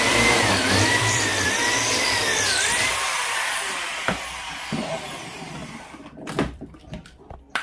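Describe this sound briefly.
Corded electric drill running under load in two long runs with a short stop between, its motor whine repeatedly dipping and recovering in pitch as the bit bites.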